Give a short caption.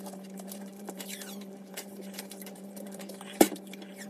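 RG58 coax cable being wound by hand round a ribbed plastic bottle to make a coil.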